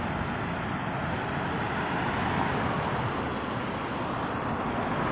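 Steady road traffic noise from a line of cars driving along the street, growing a little louder near the end.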